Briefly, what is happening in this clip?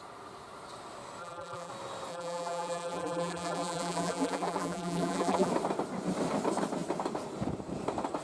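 A PATCO Speedline stainless-steel rapid-transit train approaches and passes close by, its wheels clacking rapidly over the rail joints.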